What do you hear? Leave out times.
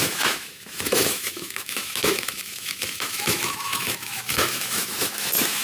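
Bubble wrap and a plastic bag crinkling and rustling as hands pull them off a motorcycle helmet, with irregular sharp crackles throughout.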